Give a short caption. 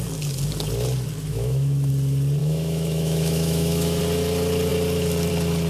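Jeep Cherokee XJ's engine revving up and down under load as it climbs a steep, rocky off-road slope, the revs rising and falling again and again.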